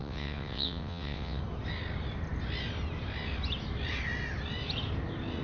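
Birds chirping repeatedly over a steady low rumble of outdoor ambience.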